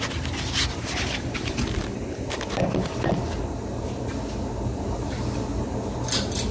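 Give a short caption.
Harbor Breeze Bellhaven 52-inch ceiling fan running with a steady low hum.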